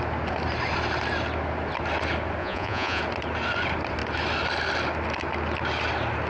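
Radio-controlled toy dump truck driving over gravelly dirt: a steady low hum with scattered small clicks and crackles.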